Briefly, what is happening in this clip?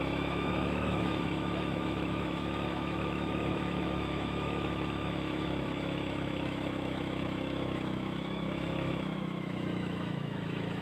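Engine of a 1993 Honda Astrea Grand, a small air-cooled four-stroke single, running under load as the motorcycle is ridden up and down hill lanes.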